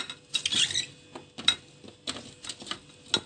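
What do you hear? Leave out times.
Thin plastic food bags crinkling and rustling as cut squash cubes are handled and packed, with many small clicks and knocks of the pieces and a glass dish.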